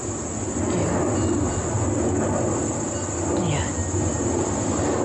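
Steady high-pitched insect chorus of summer crickets, over a low steady rumble.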